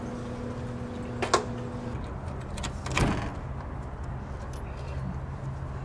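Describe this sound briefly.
About fifteen irregular clicks and clinks as a wrench works a bolt through the awning's support arm and handles the arm.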